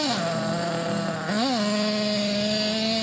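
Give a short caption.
Single-cylinder two-stroke glow engine (.32 size) of a 1/8-scale nitro RC truggy, revving up sharply as the truggy accelerates away.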